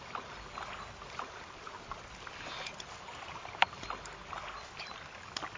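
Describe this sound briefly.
Knife slicing through a log of compound butter on a wooden cutting board.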